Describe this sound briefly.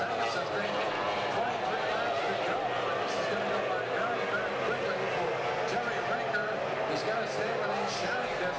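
Racing outboard engine of a Formula 1 tunnel-hull powerboat running at high revs, its pitch wavering up and down continuously.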